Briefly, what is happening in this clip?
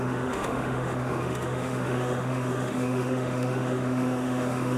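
Powersmart 80-volt cordless self-propelled lawn mower running, its twin blades mulching grass and leaves: a steady electric motor hum with a whirring blade note.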